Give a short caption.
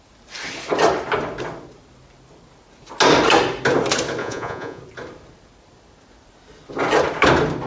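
Sheet metal duct panel and a manual sheet metal brake clattering as the panel is set in the brake for a slight bend. There are three separate bursts of metallic rattle and knock.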